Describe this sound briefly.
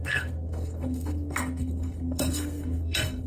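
A clear plastic spoon stirring beaten eggs and chopped vegetables in a bowl, knocking against the bowl with irregular light clicks.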